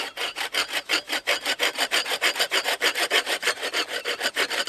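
MFH folding bow saw cutting through a thin wooden branch with rapid, even back-and-forth strokes. It cuts easily, "like butter", and the strokes stop right at the end as the branch is sawn through.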